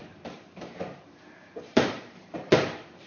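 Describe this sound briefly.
A ball being kicked and bouncing on a wooden floor.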